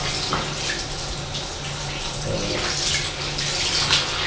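Water running steadily from a sink tap in a small tiled bathroom, with a few light knocks against the basin.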